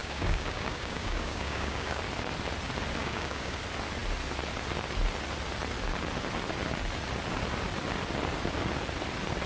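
Steady hiss of an early-1930s optical film soundtrack, with a low hum underneath and a few faint crackles, while no one speaks.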